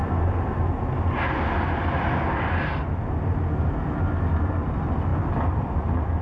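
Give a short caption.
Steady low rumble of wind and distant street traffic heard from high above a busy street.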